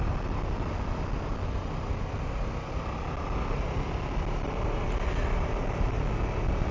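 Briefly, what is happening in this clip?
KTM Super Duke GT's V-twin engine running at road speed under steady wind rush on the microphone, its pitch drifting up and down a little with the throttle.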